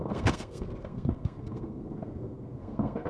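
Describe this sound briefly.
Handling noise from carrying bags and a camera on the move.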